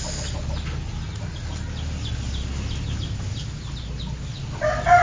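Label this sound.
rooster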